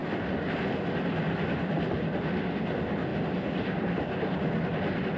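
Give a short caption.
JNR Class C62 steam locomotive running at speed under steam: a loud, steady mix of exhaust and wheels on the rails.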